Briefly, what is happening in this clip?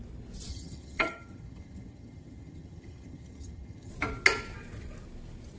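Kitchen utensils clinking against dishes or cookware.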